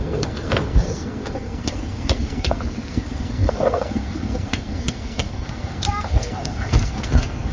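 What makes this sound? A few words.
pomegranate peeling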